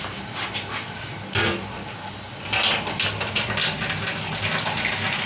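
Beef trotter curry bubbling and sizzling in a steel pot, with a rapid scatter of small pops. A single sharp knock about one and a half seconds in is the loudest sound.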